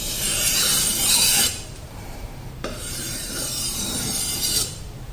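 Steel wakizashi blade pushed along a wet high-grit whetstone while being sharpened: two long hissing strokes, each a little under two seconds, about a second apart.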